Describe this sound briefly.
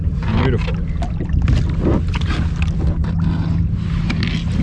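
Water splashing and lapping against a kayak.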